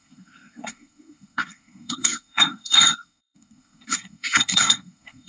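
Steel dissecting forceps clicking and clinking against a metal dissection tray. It comes as two clusters of short, sharp metallic ticks, the loudest a little over two and a half seconds in.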